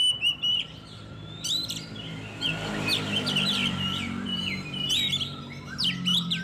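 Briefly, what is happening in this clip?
Oriental magpie-robin singing a rapid, varied stream of chirps and whistled phrases with few pauses, over a faint low hum.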